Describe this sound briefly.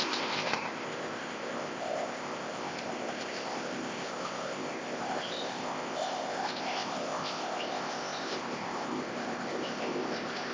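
Steady insect chorus: one even, high-pitched drone held without a break over a background hiss.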